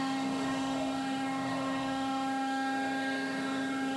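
Gas-fired flame effect on a prop tanker truck burning with a loud, steady roar and an even hum.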